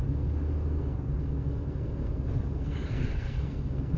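Car engine and tyre noise heard from inside the moving car's cabin: a steady low rumble and hum while driving at road speed.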